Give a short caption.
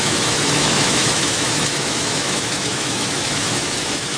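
Bone-in pork chops sizzling on a hot flat-top griddle: a steady frying hiss.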